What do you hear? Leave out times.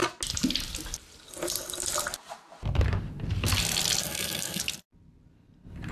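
Water running from a tap in short bursts.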